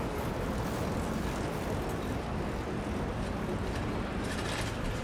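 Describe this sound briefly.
Steady low rumble of a motor engine running amid city street noise.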